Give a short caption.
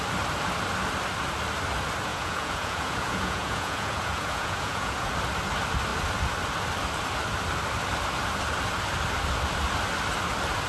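Steady rain falling in a thunderstorm, with a low rumble underneath that comes and goes.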